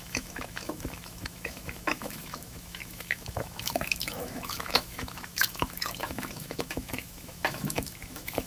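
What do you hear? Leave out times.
Close-up mouth sounds of chewing soft raw salmon sashimi: irregular wet clicks and smacks.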